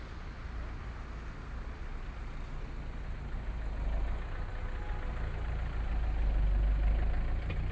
East Beijing Road, Shanghai - The night streets sound
Walking on the road, Binaural recording, Zoom H6+ Soundman OKM II
Shanghai, China, 30 November